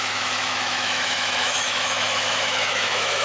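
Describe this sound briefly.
Caterpillar Challenger MT865C rubber-tracked tractor pulling a TopDown 900 cultivator through stubble, its diesel engine working under load with a steady hum.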